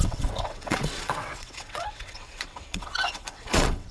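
Clicks, rustling and knocks of a person moving about and climbing out of a car's driver's seat, with one loud thump near the end.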